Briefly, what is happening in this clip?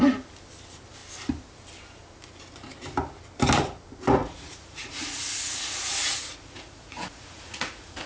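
Handling sounds of a trim router and an acrylic insert plate being fitted into a plywood router table.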